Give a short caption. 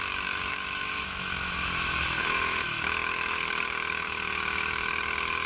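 Racing go-kart's single-cylinder four-stroke clone engine, with a blue restrictor plate, running hard on track.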